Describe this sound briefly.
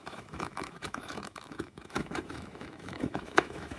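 Cardboard pieces of an advent calendar play scene being handled and fitted together: scattered taps, scrapes and rustles.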